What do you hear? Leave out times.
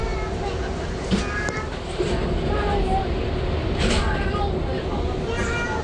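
Steady low rumble and hum of an Amtrak passenger train running, heard from inside the coach, with indistinct chatter of other passengers over it.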